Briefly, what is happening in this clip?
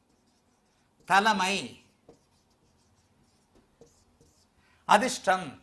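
Marker pen writing on a whiteboard: faint short scratches and taps, one for each stroke of the letters.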